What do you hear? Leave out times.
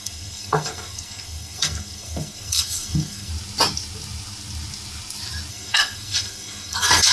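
Wooden spatula stirring and scraping frying masala in a black kadai, with scattered knocks against the pan.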